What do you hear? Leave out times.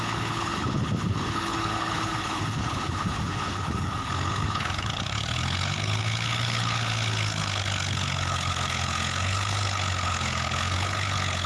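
Swaraj tractor's diesel engine running at steady low revs.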